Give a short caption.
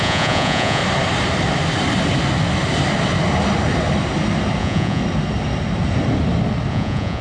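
Boeing 737-300's twin CFM56-3 turbofans at take-off thrust on the take-off roll: a loud, steady jet noise with a high whine.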